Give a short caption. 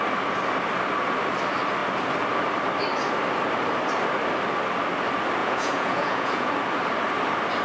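Interior of a KORAIL Airport Railroad train car running at speed: a steady rushing rumble of wheels and car body.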